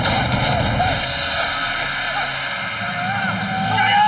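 Off-road side-by-side buggy's engine running with a low rumble, louder in the first second, dipping in the middle and building again near the end, with a few short shouts over it.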